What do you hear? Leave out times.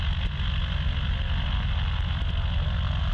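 Antonov An-2's nine-cylinder radial piston engine just after start.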